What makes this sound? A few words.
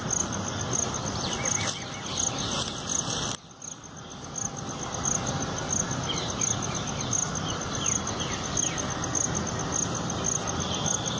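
insect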